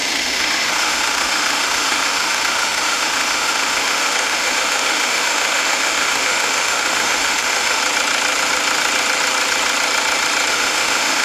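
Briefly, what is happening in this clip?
Mercedes Sprinter van engine idling. For the first stretch it is faint, with an even pulsing beat.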